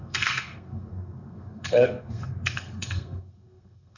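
Computer keyboard keystrokes: a handful of separate taps as a word is typed, with a short vocal sound about two seconds in. The sound cuts off a little past three seconds.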